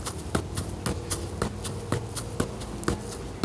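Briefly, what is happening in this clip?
Soccer ball being juggled on the foot.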